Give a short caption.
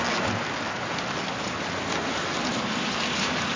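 Footsteps of several people walking briskly on a city sidewalk, over steady outdoor street noise.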